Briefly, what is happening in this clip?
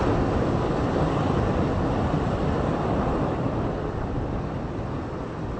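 Sea surf breaking and washing over shoreline rocks.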